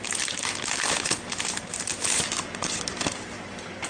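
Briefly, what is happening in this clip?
Plastic packaging crinkling and rustling in irregular bursts as game components are handled, with scattered light clicks.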